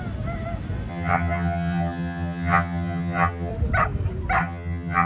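A dog gives a drawn-out whine, then barks in a steady run of about six barks, roughly one every half second, over low crowd rumble.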